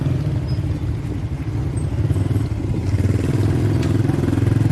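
Small motorcycle engine running close by at low road speed, with a fast steady firing beat that eases a little and then picks up again about three seconds in.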